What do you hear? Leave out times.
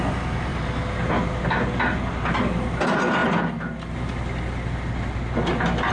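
Volvo excavator's diesel engine running steadily while its bucket crunches through and drops splintered wooden house debris, with repeated bursts of cracking and crashing wood.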